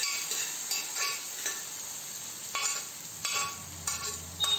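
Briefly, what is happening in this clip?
Boiled cluster beans sizzling in hot mustard oil in an iron kadhai just after being added to the tadka.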